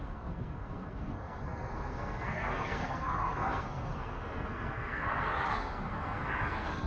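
Car driving on a city road: steady low rumble of engine and tyres, with hissing swells of road noise a few times, as of other vehicles passing.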